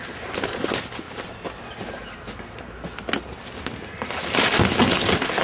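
Hurried footsteps crunching through dry leaf litter, uneven in rhythm, with a louder stretch of crunching about four seconds in.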